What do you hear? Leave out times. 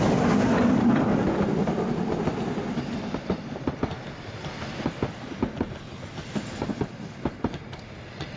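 Narrow-gauge steam train running, heard from a carriage.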